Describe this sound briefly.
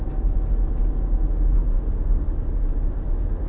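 A road vehicle being driven: a steady low rumble of engine and tyre noise that holds unchanged throughout.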